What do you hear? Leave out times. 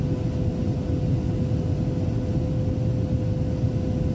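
Steady cabin roar of a Boeing 737-800 on final approach, heard from a window seat over the wing: its CFM56 engines and the airflow make an even low rumble, with a steady tone held just below 500 Hz.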